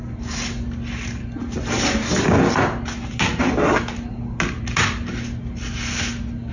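Oiled raw potato sticks poured from a stainless steel mixing bowl onto air fryer trays: soft rustling slides of the fries, with a few sharp clicks as the bowl and fries knock against the trays, over a steady low hum.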